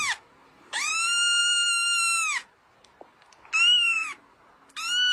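A kitten giving a series of high-pitched meows: one trailing off just after the start, a long drawn-out one lasting about a second and a half, a short one about three and a half seconds in, and another starting near the end.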